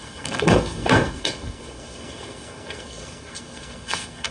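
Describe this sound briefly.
A car door unlatching and being opened.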